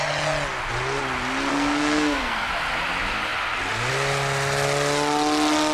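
Valach 280 B4 petrol engine of a 50% scale Piper Clipped Wing Cub RC model in aerobatic flight, its note rising and falling with the throttle. The power comes down briefly about half a second in and again around the middle, then holds high for a few seconds and drops near the end.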